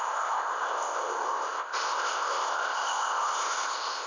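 Movie soundtrack of an oncoming freight train, a dense steady rushing and clattering rail noise, with a brief drop just before two seconds in. It is heard through a TV's speaker and recorded off the screen, so it sounds thin with no bass.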